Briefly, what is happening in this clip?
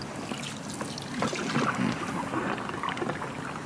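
Canoe paddle strokes.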